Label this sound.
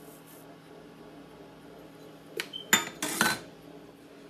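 utensil and pot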